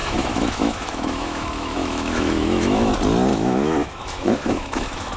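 Two-stroke dirt bike engine revving, its pitch rising and falling with the throttle, with a couple of quick blips near the end.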